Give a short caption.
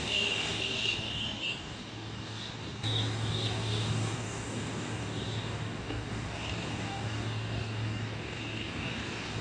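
Busy road traffic: motorcycles, auto-rickshaws and cars running past in a steady wash of engine and tyre noise, with short vehicle horns sounding a few times.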